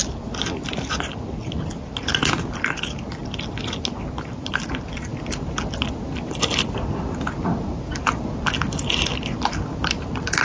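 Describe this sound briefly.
A cat eating dry kibble.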